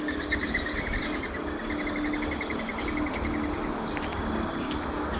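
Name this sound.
animal trill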